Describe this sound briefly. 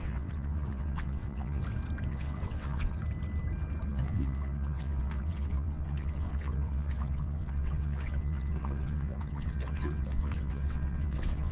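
Estuary water lapping and splashing at a rocky shore edge, with a bass held in the shallows for release, over a steady low rumble.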